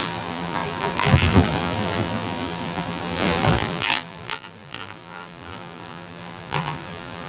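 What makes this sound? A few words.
camera handling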